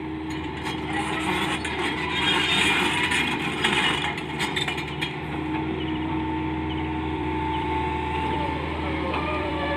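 Tata Hitachi Zaxis 210 crawler excavator's diesel engine running steadily under load, with clanking and scraping of its steel tracks as it crawls up a dirt slope, loudest between about one and four seconds in.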